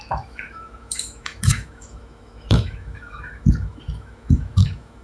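Several faint, irregularly spaced clicks and soft knocks, the sharpest about two and a half seconds in.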